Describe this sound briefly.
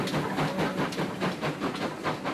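GWR 5700 class pannier tank steam locomotive No. 5786, an 0-6-0T, working a train away under power.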